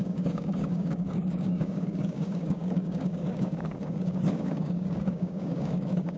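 Downhill cart's wheels rolling fast on a concrete track: a steady low rumble with a few light clicks.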